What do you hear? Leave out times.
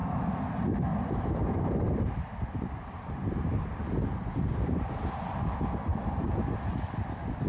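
Jet engines of a Ryanair Boeing 737 running as it rolls along the runway.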